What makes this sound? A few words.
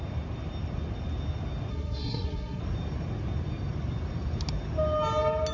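train horn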